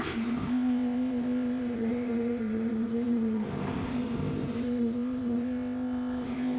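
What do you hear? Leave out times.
2007 Suzuki GSX-R 750's inline-four engine heard right at its Yoshimura R55 slip-on exhaust while riding.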